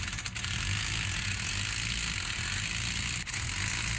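Electric impact wrench with a 30 mm socket hammering steadily on the axle nut of a 2005 Lincoln Aviator's front wheel hub, working the nut loose.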